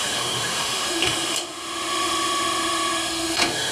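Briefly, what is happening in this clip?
Metal lathe's power feed, a small DC windshield-wiper motor geared to the lead screw, running with a steady whine. The feed is disengaged and re-engaged by hand with a few sharp clicks.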